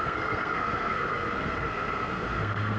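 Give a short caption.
Sea swell surging and foaming against shoreline rocks: a steady rushing wash of surf.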